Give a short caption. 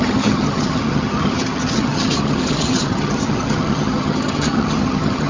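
Fingers working at the worn ear cushion and plastic earcup of Bose QuietComfort 35 headphones: soft scuffs, rustles and light taps.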